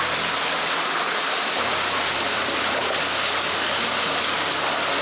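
Water pouring and splashing steadily into a concrete eel tank as a netful of eels and water is emptied into it, the surface churning with eels.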